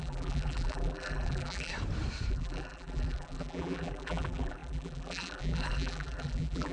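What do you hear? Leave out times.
Wind buffeting the microphone on an open boat at sea, a steady rumble, with short strained grunts from an angler pulling against a heavy fish at a few points.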